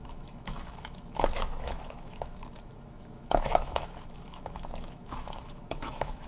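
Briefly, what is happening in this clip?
Cut swimming crab pieces in thick chilli seasoning being tossed with a spoon and gloved hands in a stainless steel mixing bowl: irregular knocks and scrapes of shell and spoon against the bowl.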